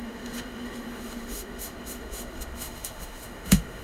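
A stack of trading cards being flipped through by hand: a string of light ticks and slides of card stock, with one sharp tap about three and a half seconds in.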